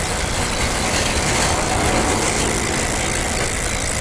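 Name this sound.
vehicle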